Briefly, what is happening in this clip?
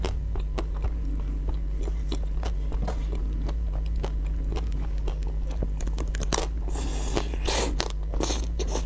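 Crunching and chewing of frozen homemade ice cream: small ice cream cubes and a pink-coated ice cream bar bitten and chewed.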